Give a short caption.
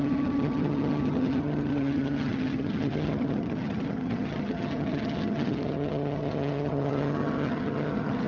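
Motorcycle engine running under way with wind rushing past.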